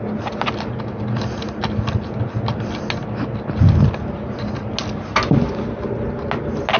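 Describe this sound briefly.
Picture-hanging wire being threaded through the hanging hardware on the back of a frame and twisted by hand: many small scattered metallic clicks, ticks and scrapes over a steady low hum.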